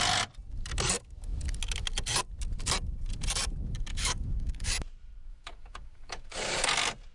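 20V cordless driver running in short bursts as it zips down bolts, one burst right at the start and another about 6.5 seconds in, with metallic clicking and rattling of the socket and bolts in between.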